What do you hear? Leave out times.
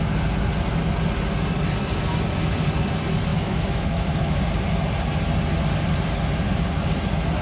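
Helicopter engine and rotor noise heard inside the cabin in flight, a loud, steady drone.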